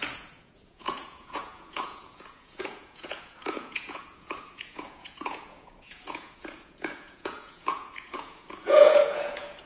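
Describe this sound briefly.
Close-up mouth sounds of someone eating beef.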